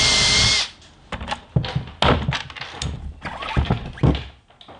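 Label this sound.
cordless drill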